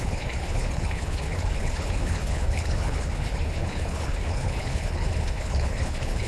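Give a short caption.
Steady rush of a small creek's flowing water, with a low rumble underneath.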